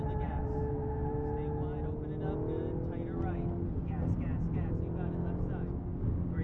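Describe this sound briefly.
Ferrari sports car engine heard from inside the cabin while lapping a race track, its note falling and rising again several times as the car slows for corners and accelerates out.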